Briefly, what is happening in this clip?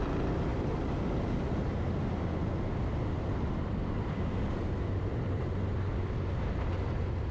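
Motorcycle running at steady road speed, heard from the moving bike as a constant low engine note under a steady rush of wind and road noise.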